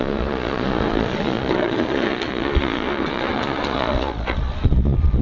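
Boss V-plow's cutting edge scraping over snow-covered pavement as the pickup pushes snow: a steady grinding rush that stops about four and a half seconds in. Wind then buffets the microphone.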